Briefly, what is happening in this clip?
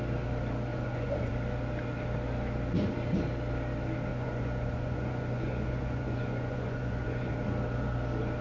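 Steady mechanical hum with several fixed tones.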